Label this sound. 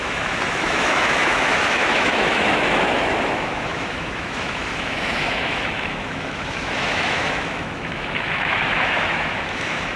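waves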